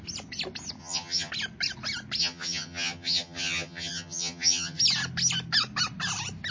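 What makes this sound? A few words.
otter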